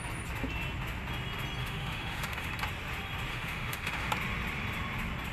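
A steady low rumble, with a few light metallic clicks as a small open-end spanner tightens the nut holding an indicator to a motorcycle's plastic headlight visor.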